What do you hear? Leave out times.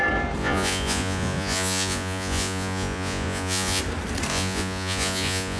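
Plastic wrapping crinkling and crackling as a small taped packet holding an Allen key is pulled and torn off a chrome chair frame, in many small irregular crackles.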